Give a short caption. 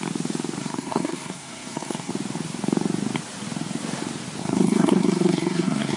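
Domestic tabby cat purring softly and continuously.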